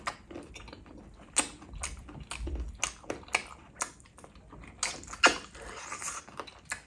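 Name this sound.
chewing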